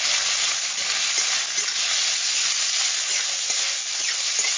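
Chopped onion sizzling steadily in hot mustard oil in a kadhai, with a metal spatula scraping and stirring it now and then.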